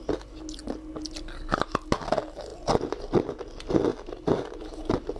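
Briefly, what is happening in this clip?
Chunks of ice being bitten and chewed in the mouth: a close, continuous run of sharp crunches and crackles.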